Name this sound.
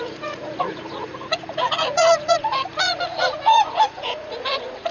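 swan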